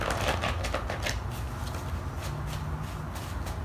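A deck of tarot cards being shuffled by hand: a quick run of soft card flicks and riffles, thickest in the first second and a half, then sparser.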